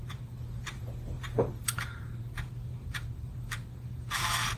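Pico half-height 5¼-inch Apple II floppy drive formatting a disk: its head clicks about twice a second as it steps from track to track, over a steady low hum. A short hiss comes about four seconds in.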